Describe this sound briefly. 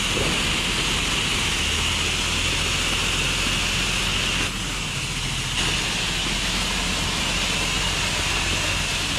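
A self-service car wash's high-pressure rinse wand spraying water onto a truck's body: a steady hiss of spray with a low hum underneath.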